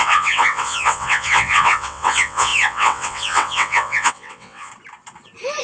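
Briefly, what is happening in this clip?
A flock of domestic hens clucking rapidly and continuously, many short calls overlapping.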